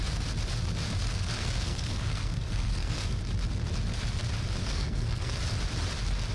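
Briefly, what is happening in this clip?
Heavy rain hitting a moving vehicle, a steady dense hiss over a constant low rumble of road and wind noise.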